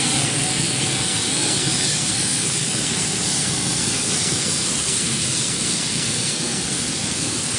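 Steady hiss of rain and traffic on a wet road, with a low rumble of passing vehicles.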